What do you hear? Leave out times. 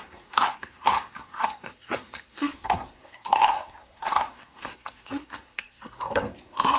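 Close-miked chewing and biting of wet, creamy clay chalk.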